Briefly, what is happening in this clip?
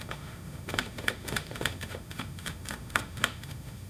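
Small Phillips screwdriver turning out a laptop hinge screw.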